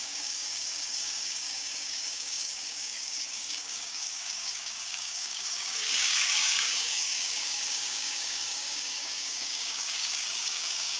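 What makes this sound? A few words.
frying chicken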